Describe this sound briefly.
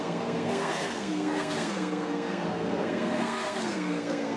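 World of Outlaws winged sprint cars' 410 cubic-inch V8 engines at full race pitch on a dirt oval, several cars together.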